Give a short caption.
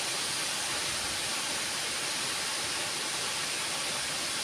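Waterfall falling down a rock face into a pool: a steady, even rush of water.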